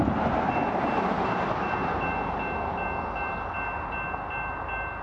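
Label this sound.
crossing bell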